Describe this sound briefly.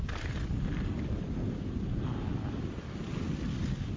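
Mountain bike rolling fast over a wooden slatted boardwalk, tyres and frame rattling, with heavy wind rush on the chest-mounted action camera's microphone and a few sharp knocks from the bike.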